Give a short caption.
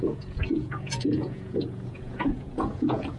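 Irregular light clicks and knocks as a freshly caught walleye is handled and lifted out of a landing net in a small boat, over a faint low steady hum.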